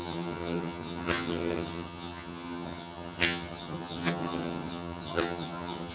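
Tabby cat making about three short chirping calls a couple of seconds apart, the excited sound a cat makes at prey it has spotted, here a lizard on the wall.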